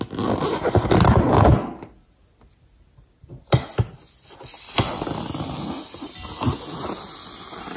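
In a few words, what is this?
slime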